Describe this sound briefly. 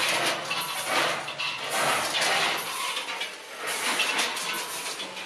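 Fried tofu packing line running: the incline conveyor and the multihead combination weigher make a steady machine noise, broken by frequent clattering as tofu pieces tumble and by short bursts of hiss.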